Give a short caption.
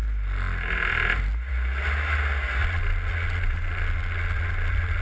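BMW 318is rally car's four-cylinder engine running as the car rolls slowly, with a heavy low drone.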